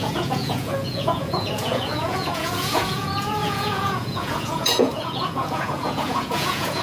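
Chickens clucking in repeated, drawn-out calls. A single sharp clink about four and a half seconds in is the loudest sound.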